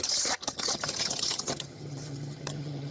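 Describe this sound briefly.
Foil wrapper of a trading-card pack crinkling and tearing as it is ripped open and handled.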